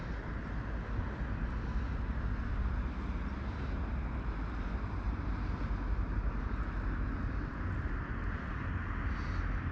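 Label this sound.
background noise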